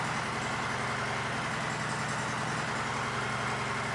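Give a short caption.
2020 Honda Fury's 1,312 cc V-twin idling steadily through aftermarket Cobra exhaust pipes.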